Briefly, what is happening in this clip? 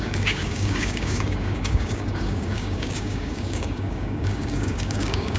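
Handling noise from gloved hands working a helmet intercom's cable and foam-covered speakers: soft rustling with many small light clicks, over a low steady hum.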